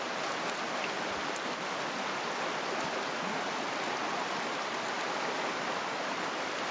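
Shallow stream rushing over rocks: a steady, even rush of water, with a few faint ticks now and then.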